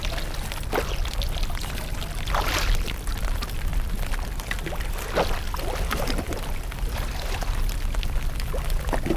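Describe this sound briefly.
Strong wind buffeting the microphone of a small fishing boat on rough, choppy water, with scattered splashes and slaps of waves against the hull.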